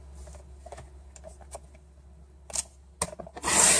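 Paper being handled on a paper trimmer: a few soft taps and rustles, then a short, louder swish of a sheet sliding just before the end.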